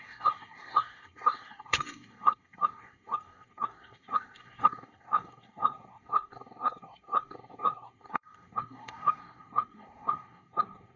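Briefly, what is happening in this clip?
White-breasted waterhen (ruak-ruak) calling.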